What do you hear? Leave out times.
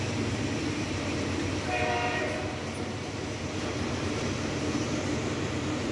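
Heavy freight train passing close by.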